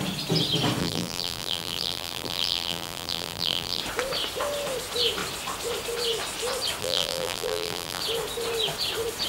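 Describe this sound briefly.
Birds chirping throughout.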